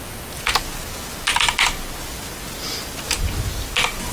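Computer keyboard typing: scattered keystrokes, with a quick run of three or four about one and a half seconds in and a couple more near the end.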